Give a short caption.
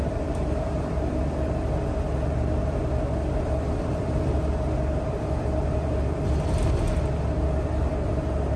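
Interior of a Scania L94UB bus on the move.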